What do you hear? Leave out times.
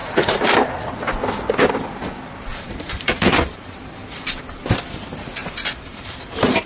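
Clothes and items being taken out of a wooden wardrobe: rustling fabric with several knocks and bumps against the shelves and panels.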